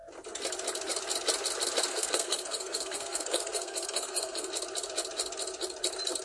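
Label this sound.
sewing machine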